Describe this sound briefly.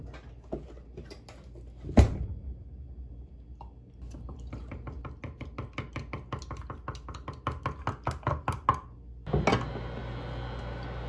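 Wooden chopsticks whisking beaten eggs in a glass measuring jug, clicking against the glass.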